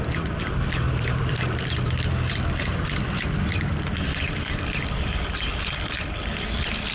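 Spinning reel cranked through a lure retrieve, giving a run of light, irregular clicks about three or four a second over a steady low hum.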